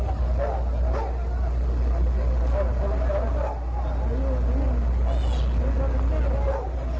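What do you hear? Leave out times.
Several people talking and calling out at once over a steady low rumble from the idling army truck's engine.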